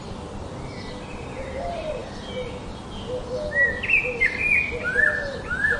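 Birds chirping: a run of short, repeated low calls, with louder, higher calls between about three and a half and five and a half seconds in.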